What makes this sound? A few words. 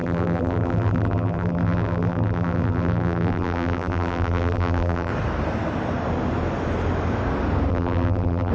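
tram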